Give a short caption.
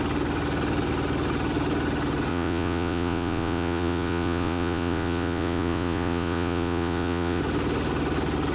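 Quick H-140R rice combine harvester running steadily under load, engine and machinery together.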